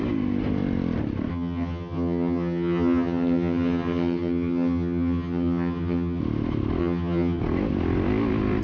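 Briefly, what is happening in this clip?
Yamaha YZ450FX dirt bike's single-cylinder four-stroke engine being ridden, revving up and down with the throttle.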